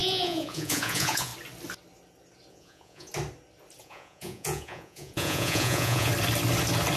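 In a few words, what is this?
water tap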